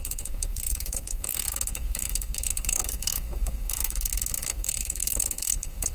spinning volume knob on car radio